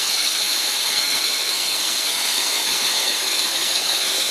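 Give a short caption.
Hilti DCH 300 electric hand-held diamond cutter with a 305 mm blade, sawing dry into concrete. It makes a steady, high-pitched whine over a grinding hiss, without a break.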